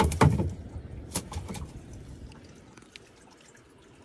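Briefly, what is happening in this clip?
Fish and a wet cast net handled in a canoe.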